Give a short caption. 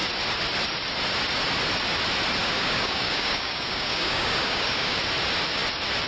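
Loud, steady static hiss that covers the whole soundtrack, with no other sound standing out.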